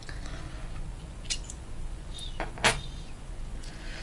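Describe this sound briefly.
Small metallic clicks and clinks from the steel levers of a Walsall Ace 7-lever safe lock as they are worked out of the lock case by hand.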